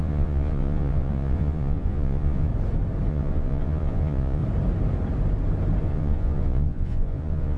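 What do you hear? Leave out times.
Steady low rumble of a car on the move, engine and tyre noise heard from inside the cabin.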